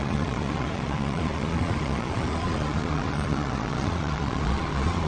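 Steady low rumbling background noise at an even level, with no distinct events.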